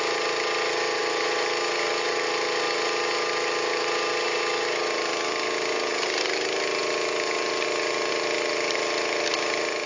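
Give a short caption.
Honda GX160 single-cylinder four-stroke engine on a Timberwolf TW-P1 log splitter, running at a steady speed to drive the hydraulic pump.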